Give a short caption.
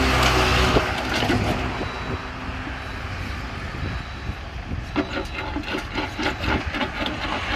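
Small diesel engine of a crawler mini excavator running and changing pitch under load as it works its hydraulics and moves.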